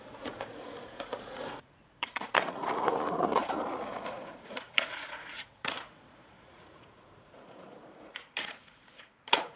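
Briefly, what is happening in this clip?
Skateboard wheels rolling on concrete, broken again and again by sharp clacks of the board popping and landing.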